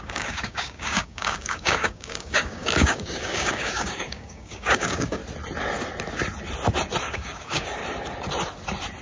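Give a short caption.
Irregular rustling, scraping and crackling of pipe thermal insulation being handled and fitted around a plastic water pipe.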